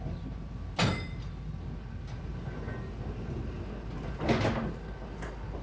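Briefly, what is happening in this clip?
Metal clanks from a freight wagon's coupling gear being handled.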